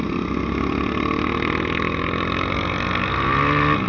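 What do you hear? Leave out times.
Honda CRF250X dirt bike's single-cylinder four-stroke engine accelerating through the gears.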